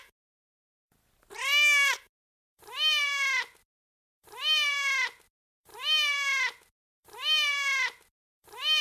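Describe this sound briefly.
Recorded domestic cat meows played from a cat-sounds app.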